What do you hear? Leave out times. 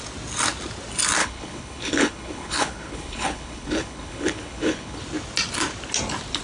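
Close-up mouth sounds of someone eating by hand: chewing, lip smacks and small clicks.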